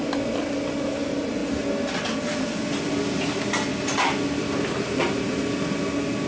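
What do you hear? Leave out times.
Kitchen work in a food truck: a steady hum of running equipment.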